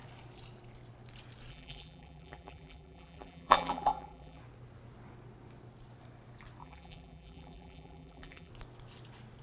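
Limes being squeezed by hand into a bowl of fruit juice: faint dripping of juice and small handling sounds, with one sharp clack a little past three seconds in and a smaller one just after.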